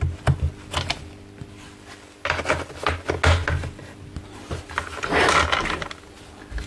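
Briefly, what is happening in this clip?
Irregular light clicks and knocks of plastic housing parts and small screws being handled and fitted as a gas staple gun is reassembled.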